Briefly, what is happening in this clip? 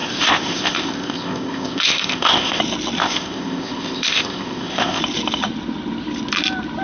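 Sharp glass clinks as dried rosebuds are handled and dropped into a glass teapot.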